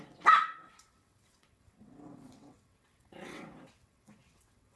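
Small Yorkshire terriers growling in play as they tug at a toy, in four or five short rough bursts, with one loud sharp yap about half a second in.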